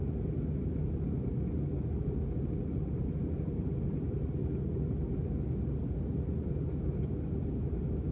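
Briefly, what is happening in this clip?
Steady low rumble inside the cabin of an Airbus A321neo on descent: its Pratt & Whitney PW1100G geared turbofan engines and the airflow over the fuselage, heard from a window seat beside the wing.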